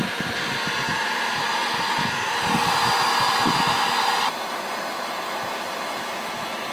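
Heat gun blowing hot air onto the spliced servo wire. It starts suddenly about a third of half a second in and runs steadily with a faint fan whine, then drops to a quieter level a little under four and a half seconds in.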